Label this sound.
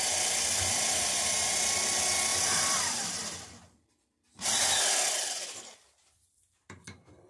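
electric drill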